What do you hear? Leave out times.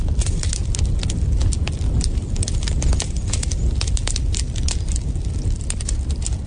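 Wood fire crackling in a fireplace: irregular pops and snaps over a low steady rumble.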